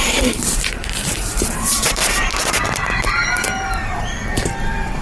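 Background ambience: scattered sharp clicks and taps, with short rising-and-falling chirp-like calls and faint voices.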